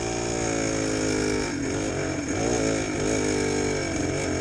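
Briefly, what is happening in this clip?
ATV engine coming off high revs, its pitch sliding down as it coasts.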